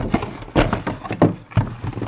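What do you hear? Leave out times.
Cardboard trading-card boxes being handled: the Topps Premier Gold box's lid flaps and its inner boxes are lifted out and set down, making a run of irregular taps, knocks and cardboard rustles.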